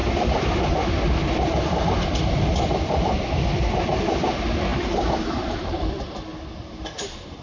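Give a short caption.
Southeastern Class 465 Networker electric multiple unit passing close by, its wheels clattering over the track under a steady hum.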